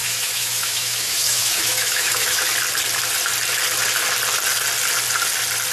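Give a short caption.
Blocks of tofu frying in hot oil in a frying pan.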